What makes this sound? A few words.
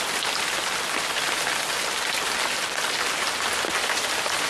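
rain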